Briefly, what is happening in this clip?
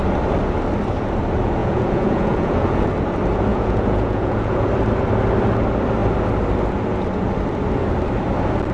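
Steady engine and road noise of a vehicle driving, recorded from its dashcam.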